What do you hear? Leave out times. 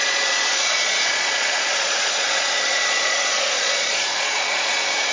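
Handheld hair dryer running steadily with a motor whine, blowing wet acrylic paint across a canvas.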